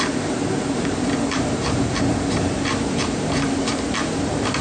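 Light, irregular clicks, about two a second, over a steady low hum.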